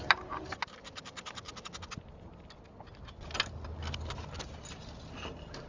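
Ratchet wrench clicking rapidly and evenly for about a second and a half as a 13 mm belt-tensioner bolt is backed out. Scattered metallic clicks and a sharp knock of tools on metal follow.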